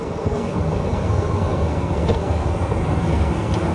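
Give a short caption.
Case TV450 compact track loader's diesel engine running steadily under load as it pushes and grades dirt, its whine dipping in pitch and recovering several times as the load changes.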